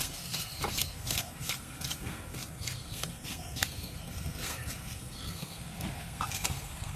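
Irregular short scrapes and clicks of a hoe chopping and scraping weeds off damp ground, roughly one or two strokes a second, over a low rumble.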